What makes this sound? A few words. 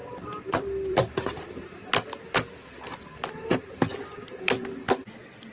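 slime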